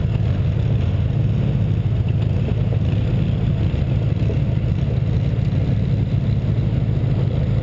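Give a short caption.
Pickup truck engine running steadily at low speed, heard close up from the front of the truck, with a rough noise from tyres rolling on a gravel road.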